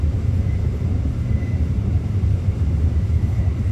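Steady low rumble of a long, empty coal train rolling past on the line.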